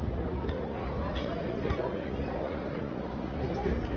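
Indistinct voices of passers-by talking on a busy pedestrian street, over a steady low rumble of outdoor crowd noise, with a few faint clicks.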